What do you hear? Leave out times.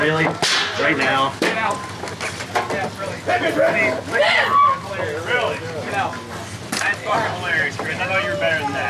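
Ring bell struck slowly for a memorial salute.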